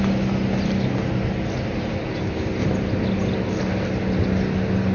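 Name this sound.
engine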